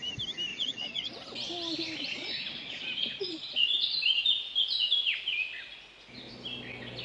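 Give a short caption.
Many songbirds singing and calling at once: a dense chorus of overlapping chirps and fast trills.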